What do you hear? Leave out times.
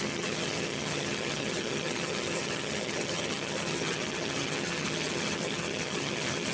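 Countertop blender motor running at a steady speed, churning sea moss, aloe and water into a creamy, frothy liquid.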